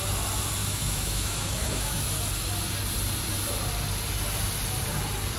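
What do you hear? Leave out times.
Meat sizzling on a hot griddle plate at a tabletop Korean barbecue, a steady hiss over a low hum.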